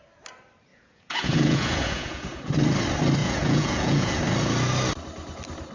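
Motorcycle engine started with the electric starter button. About a second in it cranks and catches, runs loudly with a regular low pulsing for about four seconds, then drops to a lower level and cuts off near the end.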